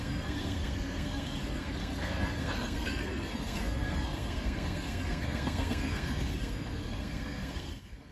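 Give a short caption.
Coal train's string of gondola cars rolling past at speed.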